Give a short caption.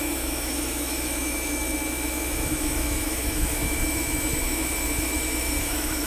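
Cruise N Comfort 12-volt air conditioner running with a steady whirring drone and a low hum while refrigerant is charged into it from a can.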